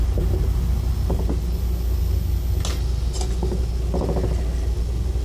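A few faint clicks and light taps of a thin pointed tool on the dough and plate while a pattern is pressed into pitha dough, over a steady low hum. The sharpest click comes about two and a half seconds in.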